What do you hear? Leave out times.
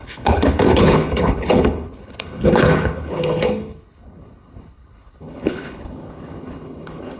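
Steel exhaust springs being pulled off a two-stroke dirt bike's exhaust pipe with a hooked spring puller: irregular metallic clicks, clanks and knocks.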